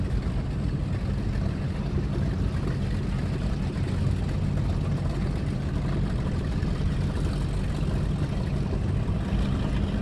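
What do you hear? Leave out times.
Performance powerboat engines idling, a steady low engine sound with no revving.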